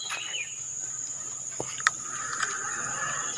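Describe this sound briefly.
Tropical riverbank ambience: a steady high insect drone with short falling bird chirps now and then. A few sharp clicks from the fishing rod and reel being handled.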